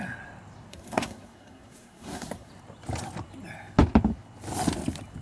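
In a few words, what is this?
hatch lid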